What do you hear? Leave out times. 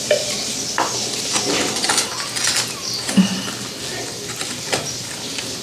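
Scattered light clicks and taps of hard plastic as a blue plastic tee fitting is handled and pushed onto a glued pipe end during solvent welding.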